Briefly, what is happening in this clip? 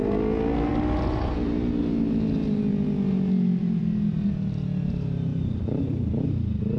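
Kawasaki Ninja 250 Fi parallel-twin engine through an Austin Racing aftermarket exhaust, under way.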